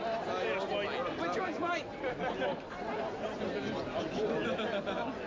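Chatter of a group of people talking at once, several voices overlapping.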